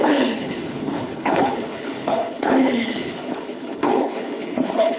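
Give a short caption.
A clay-court tennis rally.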